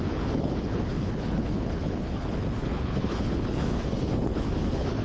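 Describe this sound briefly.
Steady rush of wind on the microphone and tyre noise from a car driving at road speed.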